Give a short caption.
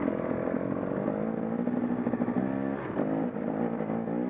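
KTM 300 XC-W's single-cylinder two-stroke engine revving up and down as the bike is ridden over rough woodland trail.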